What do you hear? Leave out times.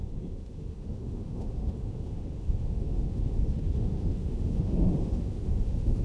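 Thunderstorm.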